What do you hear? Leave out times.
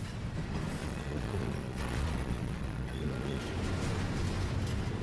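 Double-stack intermodal freight train's well cars rolling steadily past, their wheels clicking over the rails.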